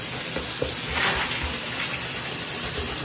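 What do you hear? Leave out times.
Tap water running steadily into a bathroom sink and splashing over a wet Vessi mesh sneaker, with a soft-bristle brush scrubbing the soapy fabric.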